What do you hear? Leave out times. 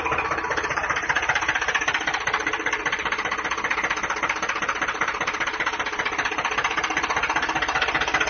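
Small electric gear motor of a homemade model tractor running steadily with a rapid, even buzz.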